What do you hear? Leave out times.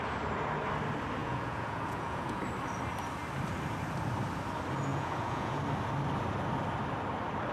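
Diesel semi-truck engines running as tractor-trailers pull away.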